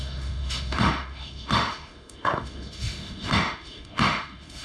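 Dark Timber Knives Devil's Horn, a large 80CrV2 steel camp knife, chopping into a large piece of wood. Seven sharp blows land about every two-thirds of a second, starting about a second in, two of them lighter.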